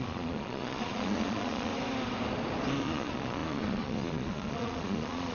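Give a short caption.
MJX Bugs 3 quadcopter's brushless motors and propellers buzzing up close, heard from the camera mounted on the drone. The pitch keeps rising and falling as the throttle changes, over a steady hiss of air.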